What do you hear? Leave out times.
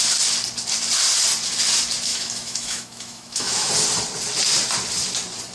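Cardboard box flaps and packing rustling and scraping as a boxed electric snow thrower is unpacked by hand, with irregular knocks and taps from the parts being handled.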